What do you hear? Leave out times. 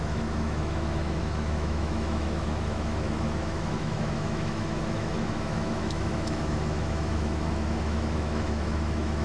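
Twin Garrett TPE331 turboprop engines of a BAe Jetstream 32 running steadily on the ground, heard from inside the cabin and cockpit: a constant hum of several low tones over a rushing hiss.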